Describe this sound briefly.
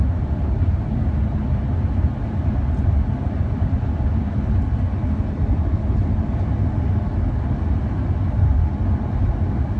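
Lamborghini Huracán's V10 and road noise heard inside the cabin while driving along: a steady low rumble with no revving.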